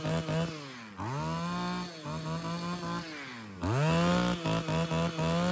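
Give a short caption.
Zenoah BCZ271 brush cutter's small two-stroke engine being throttled up and down over and over, each time revving quickly to high speed and dropping back.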